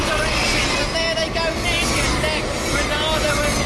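Pack of Ducati V21L electric racing motorcycles running at speed, their electric motors whining over the trackside noise.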